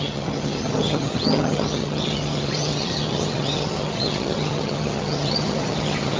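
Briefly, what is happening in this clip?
Outdoor ambience of small birds chirping.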